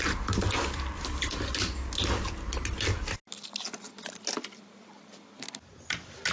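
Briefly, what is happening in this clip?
Crunchy floam (slime packed with foam beads) pressed and kneaded by hand, giving a fast run of sharp crackles and pops.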